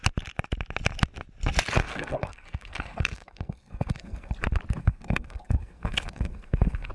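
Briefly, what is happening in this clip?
Water sloshing and gurgling around a GoPro strapped to a swimming dog, with a dense, irregular run of knocks and rattles from the camera mount as the dog moves.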